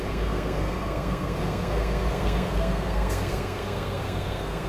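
Steady low rumbling noise, with a light metallic clink a little past three seconds in as the ladle touches the steel idli plate while batter is poured.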